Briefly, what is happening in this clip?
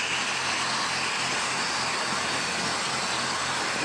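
Steady hiss over a low, steady engine hum.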